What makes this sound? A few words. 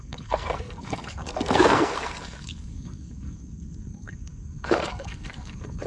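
fish splashing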